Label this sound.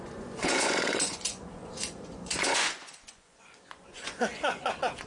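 two-stroke engine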